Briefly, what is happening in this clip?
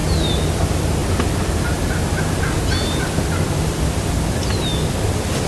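Wild turkey calling.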